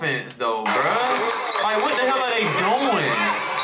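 People talking over the noise of a crowded gym, with a basketball dribbling on the hardwood court.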